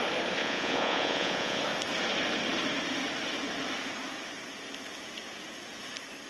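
Jet engines of a Boeing 737 freighter landing on a wet runway: a steady roar mixed with the hiss of spray from the tyres, fading from about three and a half seconds in as the plane slows on its rollout.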